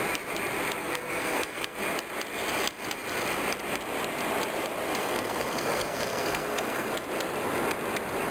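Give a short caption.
G-scale model train's wheels and cars running on track, heard from a camera riding on the train.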